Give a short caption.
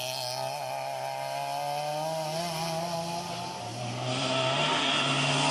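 Citroën Saxo rally car's engine revving hard and shifting through the gears at racing speed, the pitch climbing and dropping with each shift.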